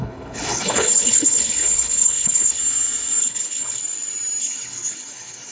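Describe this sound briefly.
Home freeze dryer running with a steady hum.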